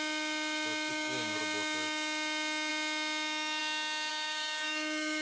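Heyner Cyclonic Power PRO 138 W 12 V handheld car vacuum cleaner running steadily, a motor whine with a rush of air. At the very end its motor starts to wind down, the pitch falling.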